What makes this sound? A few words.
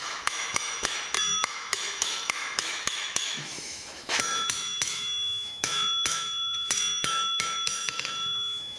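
hammer on anvil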